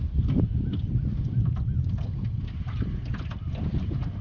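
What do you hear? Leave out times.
A cast net being hauled up over the side of a flat-bottom boat and into the hull, with many irregular knocks and clatters from its lead weights and the wet mesh against the boat. Steady wind rumble on the microphone runs under it.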